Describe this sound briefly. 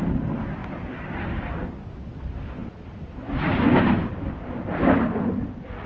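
Stromboli volcano's crater erupting: a run of rushing bursts of noise.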